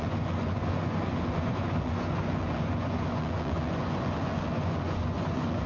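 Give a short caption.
Interior running noise of a rubber-tyred Montreal Métro Azur train car moving between stations: a loud, steady rumble with a low hum.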